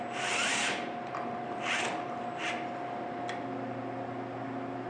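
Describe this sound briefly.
Power drill running in long stretches, drilling a pilot hole into wood and driving a screw.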